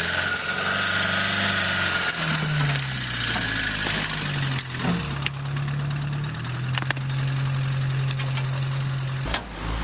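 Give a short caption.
Suzuki Samurai's engine revving up and down over and over as the 4x4 crawls over logs and rough forest ground.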